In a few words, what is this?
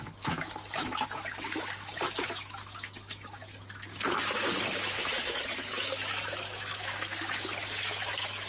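water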